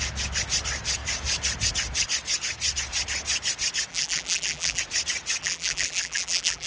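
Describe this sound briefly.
Hand drill for friction fire: an elderberry spindle spun back and forth between the palms, grinding into a cottonwood fireboard with an even, rhythmic rasping, one pulse for each stroke. The board is heating to the point of smoking as dark char dust collects in the notch.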